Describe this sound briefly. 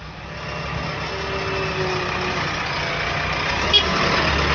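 JCB 3DX backhoe loader's diesel engine running under load, revving up and down repeatedly as the loader bucket works.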